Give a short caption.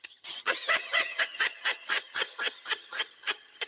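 Snickering laughter.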